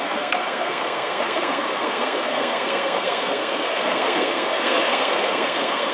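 Steady outdoor background hiss with no calls, broken by one sharp click about half a second in.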